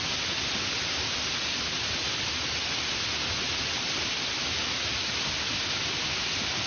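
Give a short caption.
Rain falling steadily, an even, unbroken rush of rainfall with no thunder or distinct drops standing out.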